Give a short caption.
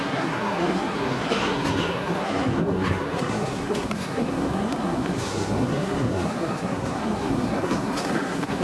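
Loud, steady rumbling noise with a few scattered clicks.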